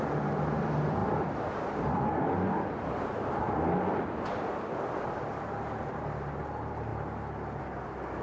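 Yamaha F90 four-cylinder four-stroke outboard running in a water test tank after a restart. It runs a little harder for the first four seconds or so, then settles slightly lower, with a small click partway through.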